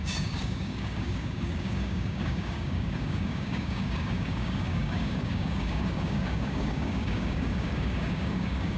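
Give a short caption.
Freight cars of a mixed freight train rolling past: a steady low rumble of steel wheels on the rails with the clickety-clack of the wheels over the rail joints.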